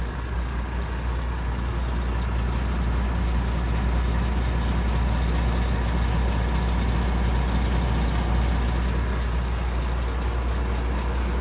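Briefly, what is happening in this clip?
Volvo FM410's 13-litre six-cylinder diesel idling with a steady low hum.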